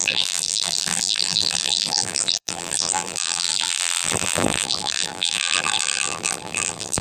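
Oil heating in a steel kadai, crackling and sizzling, over a steady low hum. About four seconds in, a handful of split dal tipped into the hot oil gives a louder burst of sizzle.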